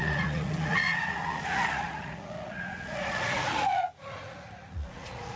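Car tyres squealing as a car is driven hard in a slide, over the steady note of its engine. The squeal drops away suddenly about four seconds in, and a low thump follows near the end.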